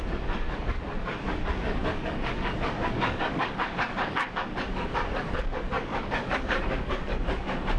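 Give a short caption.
Steam locomotives 3016 and 3642 double-heading up the grade, heard from a carriage close behind: a fast, steady run of exhaust beats mixed with wheel and rail noise. Wind buffets the microphone at the open window.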